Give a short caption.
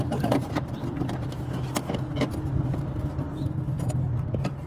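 A steady, low engine-like hum, with scattered knocks and clicks as the mower-deck belt and pulley are handled.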